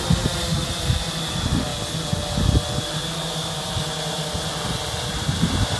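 Hexacopter's six electric motors and propellers buzzing steadily as it hovers low, with irregular low rumbles of air on the microphone.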